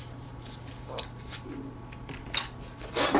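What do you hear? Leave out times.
Metal chopsticks lightly clicking against dishes.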